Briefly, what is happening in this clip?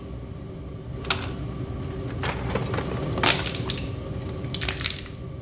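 Aluminium soda cans crinkling and clinking as they are crushed by hand and dropped into the crucible of a propane-fired furnace: irregular sharp clicks and crackles over the burner's steady noise.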